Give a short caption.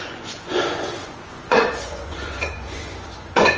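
Sharp knocks with a brief metallic ring as a steel axe head is driven onto a new wooden handle.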